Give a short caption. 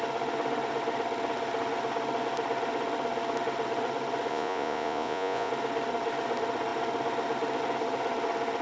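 Märklin H0 model trains running on the layout.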